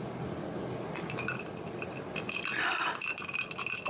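Ice cubes clinking and rattling in a glass mug of cola as it is drunk from and lowered, the clinks thickest in the second half with a faint ringing from the glass.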